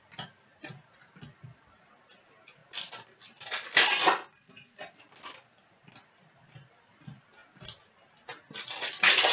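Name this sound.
card pack wrapper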